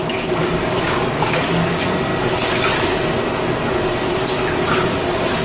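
Water sloshing and dripping in a large bucket of water as concrete tools, including a hand trowel, are wiped down with a wet sponge to dampen them, with many small splashes.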